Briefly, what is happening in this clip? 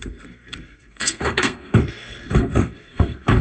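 A screwdriver knocking and prying at the metal end cap of a tractor's coolant heater, metal on metal.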